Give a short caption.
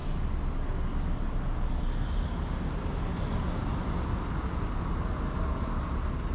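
Steady road traffic noise at a busy intersection: cars and trucks idling in the lanes alongside and vehicles driving through.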